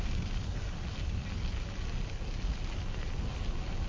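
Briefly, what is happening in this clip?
Wind buffeting the microphone: a steady low rumble with light crackling over it.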